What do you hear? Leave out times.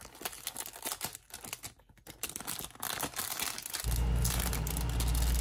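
Clear cellophane wrap being peeled and torn off a perfume box, crinkling and crackling in quick irregular bursts.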